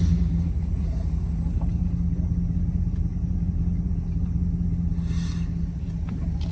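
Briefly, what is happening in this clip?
Truck engine running at low speed, heard from inside the cab, with scattered knocks and rattles as it bumps over a rough dirt road.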